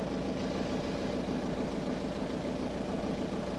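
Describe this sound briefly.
A fishing boat's onboard diesel generator engine running steadily at constant speed, in the engine room.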